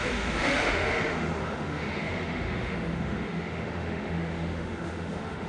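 Steady low rumble of street traffic passing outside, with faint voices under it.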